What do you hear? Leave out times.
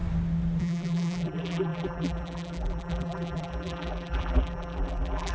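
Rushing, surging floodwater.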